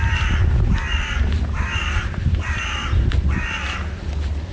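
A crow cawing five times in an even series, about one caw a second, over a low rumble.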